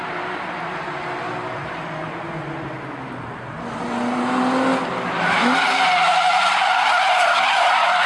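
A car drifting: its engine revs up and down, then the tyres squeal loudly and steadily from a little past halfway as the car slides.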